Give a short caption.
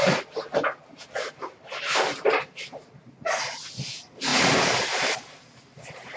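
Hockey trading cards being handled and flipped through by hand.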